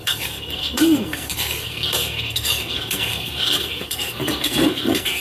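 Metal spatula stirring and scraping red beans in a wok over a wood fire, with frequent sharp clinks of the spatula against the pan over a steady hiss.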